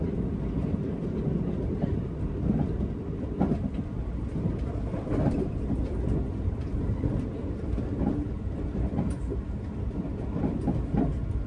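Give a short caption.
Running noise inside a JR 381 series limited express electric train car: a steady low rumble of wheels on rail, with scattered irregular clicks and knocks from the track.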